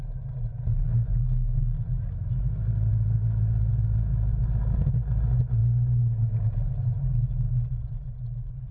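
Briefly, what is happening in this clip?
Arctic Cat Wildcat Sport side-by-side's twin-cylinder engine running under load on a rough trail.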